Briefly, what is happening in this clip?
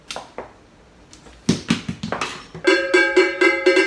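A wooden spoon banged against a white pot: a few scattered knocks.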